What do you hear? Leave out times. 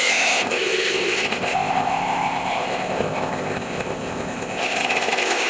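Yamaha 750 two-stroke racing motorcycle heard from on board at racing speed: the engine note climbs under acceleration and drops sharply at each gear change, several times.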